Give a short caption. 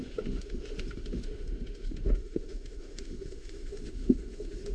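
Muffled underwater sound picked up by a submerged camera: water moving and bubbling.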